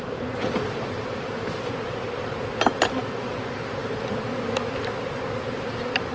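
Honeybees buzzing in a steady hum, with two sharp clicks about two and a half seconds in and a few fainter ticks later.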